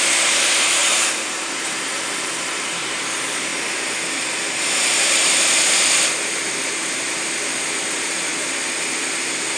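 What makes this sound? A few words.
ventilator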